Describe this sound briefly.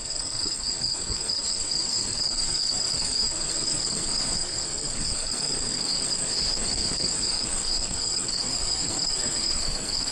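Late-summer evening insect chorus.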